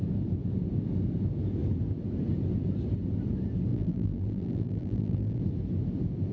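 Airliner cabin noise in the climb after takeoff: a steady low rumble of the jet engines and rushing air heard through the fuselage.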